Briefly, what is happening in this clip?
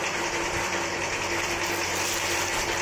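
Steady mechanical hum with a constant hiss, unchanging throughout.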